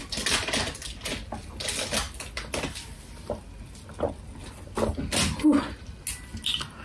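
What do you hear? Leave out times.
Crinkling and rustling in short bursts.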